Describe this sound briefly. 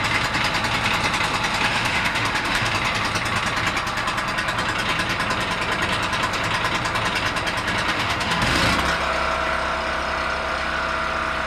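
Small Generac 3200-watt generator's single-cylinder engine spun over with an electric drill in place of its pull starter. The first burst.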